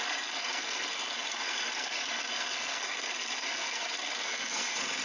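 Mini lathe running while turning a 12L14 steel bar: a steady hiss of the cut over the faint whine of the motor and spindle. The cut is going well.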